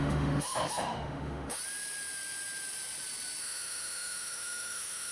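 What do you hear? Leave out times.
A loud, steady hiss of compressed air.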